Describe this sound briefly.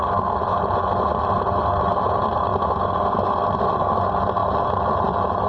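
Steady mechanical drone of a homemade electric-pump-driven ejector running, heard underwater, as its suction hose draws silt off the pond bottom.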